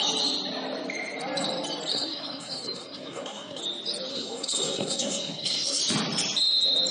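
Sounds of a basketball game on a gym court: the ball bouncing, short high squeaks from shoes on the floor, and players' voices in the background. The thumps come loudest about five and a half seconds in, with a longer squeak just after.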